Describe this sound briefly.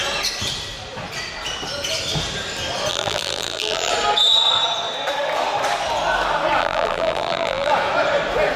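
A basketball bouncing on a hardwood gym floor among the thuds and squeaks of play, under the continuous chatter and shouts of spectators echoing around a large hall.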